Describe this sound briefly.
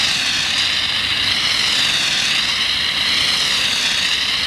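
Foam blasting from the half-inch nozzle of an IntelaGard Merlin 14-gallon portable foam system on a 3/4-inch hose line.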